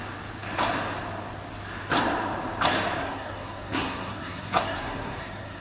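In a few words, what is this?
padel ball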